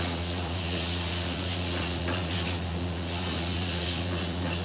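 Flaming pan of frying food on a high-pressure commercial gas burner: a steady hiss and rush of fire and frying over a steady low hum.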